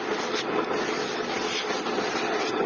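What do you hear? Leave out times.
Motorised sanding drum running with a steady hum while a small piece of wood is pressed against it.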